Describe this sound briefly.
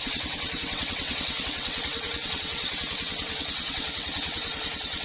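Homemade table circular saw ripping coconut-wood beams.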